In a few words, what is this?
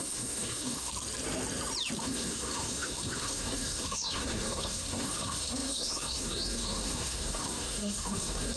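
bird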